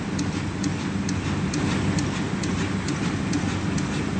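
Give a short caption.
KBA Rapida 105 sheetfed offset printing press running in production, feeding sheets: a steady mechanical din with a fast, even ticking over a constant hum.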